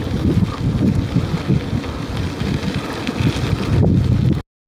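Wind buffeting the microphone while riding a bicycle along a gravel trail, in irregular low gusts and bumps. The sound drops out completely for a moment near the end.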